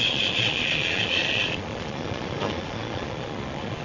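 Paper pages of a book being handled and turned, a short scratchy rustle that stops before halfway through, followed by a faint tick.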